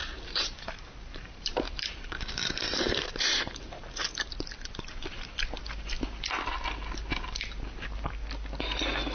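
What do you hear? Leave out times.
Close-up crunching and chewing of cooked hermit crab: repeated sharp cracks as the shell and legs are bitten and chewed, coming in clusters, with wetter chewing between them.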